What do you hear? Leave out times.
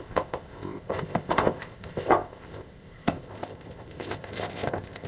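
Irregular clicks, knocks and rustling of thick braided power cables being handled and connected to a plastic distribution box, with a screwdriver working its terminals.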